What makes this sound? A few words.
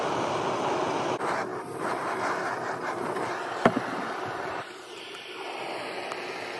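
noise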